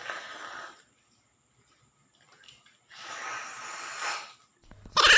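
Slurping twice as balut broth is sipped from the shell, each slurp about a second long. Near the end a sudden loud, wavering cry cuts in.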